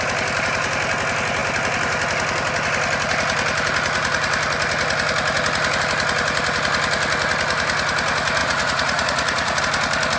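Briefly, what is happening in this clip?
Kubota two-wheel walking tractor's single-cylinder diesel engine running steadily while driving, a rapid, even chugging of exhaust beats.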